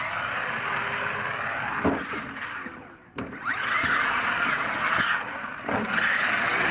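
RC monster truck motor and drivetrain whining through three long bursts of throttle, with tyres churning dirt. A sharp knock of the truck hitting the ground comes a little over three seconds in, between the first two bursts.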